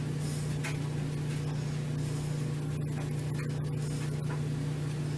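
A steady low hum over a faint even hiss, unchanging throughout.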